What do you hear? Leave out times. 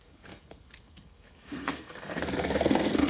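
Cardboard rustling and sliding as a box is lifted out of a larger shipping box.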